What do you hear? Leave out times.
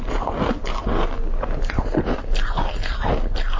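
Frozen ice chunks coated in powdered milk being bitten and chewed close to the microphone: continuous, irregular crisp crunching and cracking as the ice breaks between the teeth.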